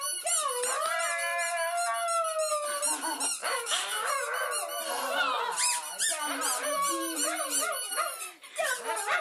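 A small dog howling and whining in long, wavering notes while a rubber squeaky toy is squeezed at it.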